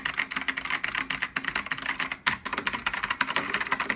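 Fast typing on a Matias Tactile Pro mechanical keyboard, its clicky ALPS-type key switches clacking in a dense, rapid run with a brief pause about halfway through.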